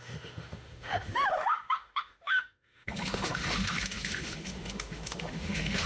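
Dog splashing through shallow water, a dense rush of splashing that grows louder toward the end and stops abruptly. It is preceded by a few short cries in the first half.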